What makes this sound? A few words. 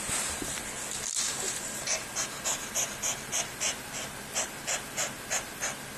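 cat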